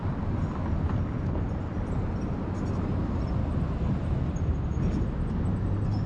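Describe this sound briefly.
Downtown street ambience.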